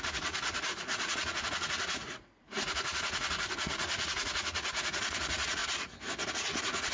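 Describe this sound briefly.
Hand sanding with a sheet of sandpaper on an acrylic-painted canvas.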